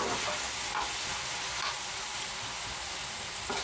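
Diced sweet peppers and vegetables sizzling in oil in a frying pan, stirred with a metal spoon that scrapes and clicks against the pan. Sharper knocks come about a second in and just before two seconds, with a few lighter ones near the end.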